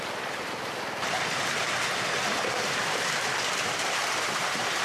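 Water gushing down a fish-stocking slide from a hatchery truck's tank, carrying a mass of live trout, in a steady rush that grows louder about a second in.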